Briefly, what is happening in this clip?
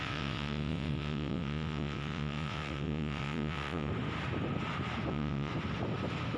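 Street traffic running steadily, motorcycles and cars in the same lanes, heard from a moving bicycle.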